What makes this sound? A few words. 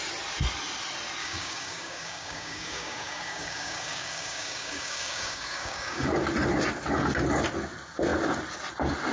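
pot stirring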